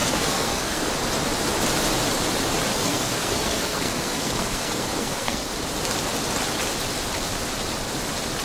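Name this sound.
wind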